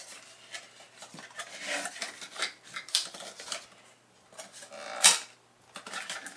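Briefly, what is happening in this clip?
Cardboard and plastic packaging being handled: rustling, scraping and clicks as the camera in its plastic housing is taken out of the box insert.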